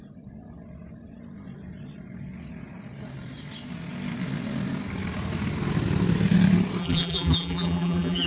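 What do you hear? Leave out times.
A motor vehicle passing by.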